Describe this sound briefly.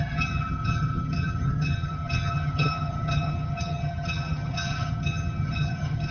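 Diesel switcher locomotive running as it moves along the track.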